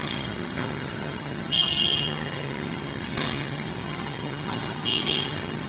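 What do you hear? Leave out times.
Hyundai skid-steer loader's engine running steadily while it works, over street traffic noise.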